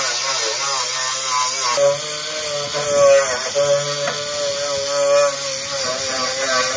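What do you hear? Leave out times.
Electric angle grinder with a wire brush scouring rust off rusty sheet steel. Its motor whine wavers in pitch as the brush is pressed into the metal, over a steady gritty hiss.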